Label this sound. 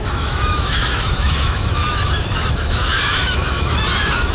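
goose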